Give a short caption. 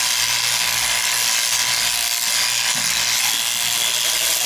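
Electric sheep-shearing handpiece, driven by an overhead motor through a jointed drive arm, running steadily as it clips through a lamb's fleece.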